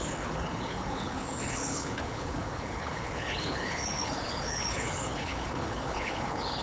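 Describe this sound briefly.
Small birds chirping and calling in short high notes over a steady outdoor background hiss.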